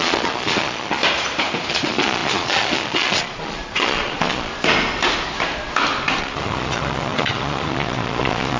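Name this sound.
footsteps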